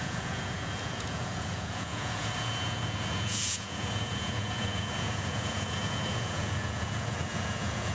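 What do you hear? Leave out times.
Diesel locomotives of a CSX freight train passing close by: a steady heavy engine drone with a thin high whine that slowly falls in pitch.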